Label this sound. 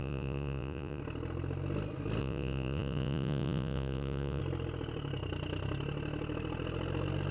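engine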